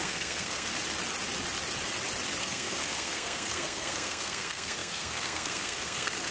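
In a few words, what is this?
hailstorm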